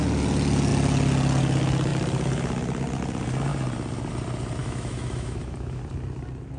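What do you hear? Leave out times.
Ski-equipped single-engine light plane flying low overhead.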